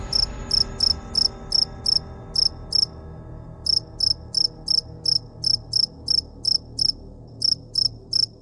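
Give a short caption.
Crickets chirping.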